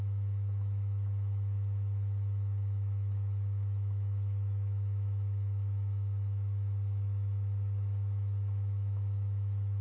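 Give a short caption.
Electromagnetic vibratory bowl feeders running, loaded with plastic medical-device parts.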